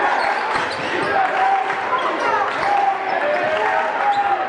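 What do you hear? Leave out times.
Live gym sound of a basketball game: a basketball dribbling on the hardwood court and sneakers squeaking, over a steady hubbub of crowd voices and shouts.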